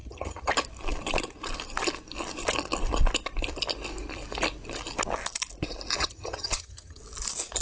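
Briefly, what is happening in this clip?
Close-miked eating sounds: chewing with crisp crunches and wet, squishy mouth sounds as chole and bhatura are bitten and chewed, coming in irregular crackling bursts.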